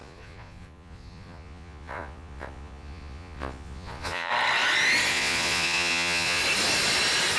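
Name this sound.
miter saw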